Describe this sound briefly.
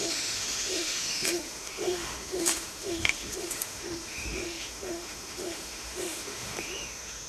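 Pre-dawn jungle ambience.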